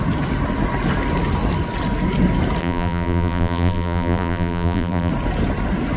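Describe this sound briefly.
Steady wash of water and wind on open water, with a faint steady tone running through it and a few low buffets of wind on the microphone.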